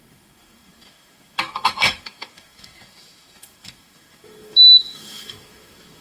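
A quick run of sharp metal clicks and clatter from handling the espresso portafilter and its tools about one and a half seconds in. Near the end comes a single short high-pitched beep from an electric gooseneck kettle's control base, followed by a faint steady hum.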